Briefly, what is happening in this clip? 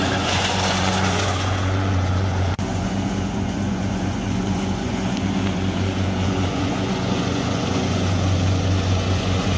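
Cub Cadet LT1018 riding lawn mower running steadily at working speed while mowing and collecting leaves.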